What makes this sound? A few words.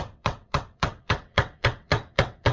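hammer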